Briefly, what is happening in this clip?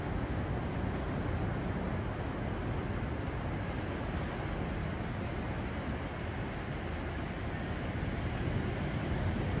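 Ocean surf washing onto a sandy beach, a steady rush of small breaking waves, with wind rumbling on the microphone.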